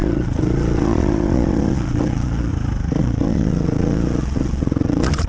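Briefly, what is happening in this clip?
Husqvarna FE350 four-stroke single-cylinder enduro motorcycle engine running under load, its pitch rising and falling with the throttle on a slow, stony trail.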